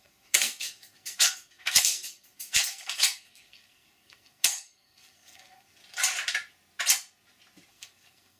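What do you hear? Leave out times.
3D-printed FGC9 spring-powered airsoft replica (FGC6s springer kit) being cocked and fired over and over: a string of sharp plastic clacks and snaps, many in close pairs, from the cocking handle and the spring piston releasing. The sear is not holding properly and the gun trips too easily, which the builder puts down to the sear or a badly seated spring.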